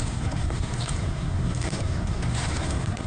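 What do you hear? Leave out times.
Small open wood-and-charcoal fire crackling, with scattered sharp pops and clicks as the burning embers are poked and raked with a wooden stick.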